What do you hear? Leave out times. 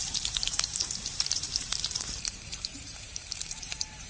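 Sliced onions sizzling in hot oil in a steel kadai, stirred with a steel ladle that clicks and scrapes against the pan. A few sharp ladle taps come first.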